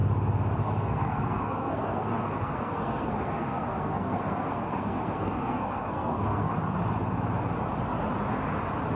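Steady hum of city traffic, with a deeper engine drone fading out about a second in.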